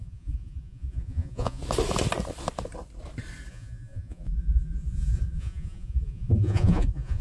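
Handling noises from things being moved about against a pickup truck: rustling about one and a half seconds in, then a few dull thumps near the end, over a low rumble.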